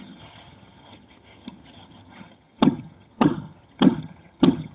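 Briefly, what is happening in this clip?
Hatchet chopping into the bark of a felled Douglas fir log, marking the spot for the next bucking cut.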